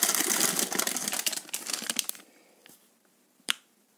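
Clear plastic bags around model-kit sprues crinkling as they are handled, dying away about two and a half seconds in. A single sharp click near the end.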